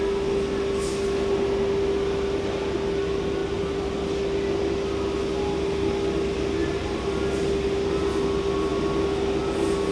Epicentr, Zaporiz'ke Hwy, . Dnipro, Ukraine - Epicentr [Dnipro]
27 May 2017, 10:00